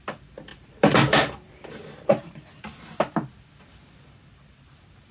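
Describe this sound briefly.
Clicks, knocks and clatter of hard plastic parts on a PFAFF Synchrotronic 1229 sewing machine being handled: the detachable extension table snapping off the free arm and covers being opened and closed. The sounds come as separate clicks and short clusters of knocks with pauses between them.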